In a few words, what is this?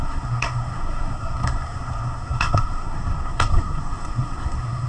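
computer mouse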